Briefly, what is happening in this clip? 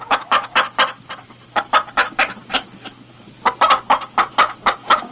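Hens clucking in rapid runs of short clucks, grouped in bursts with brief gaps between them.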